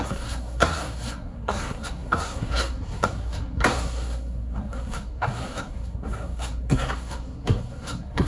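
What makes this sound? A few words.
trowel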